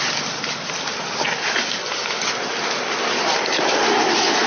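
Steady outdoor hiss with a few scattered light crackles of dry leaf litter as macaques walk over it.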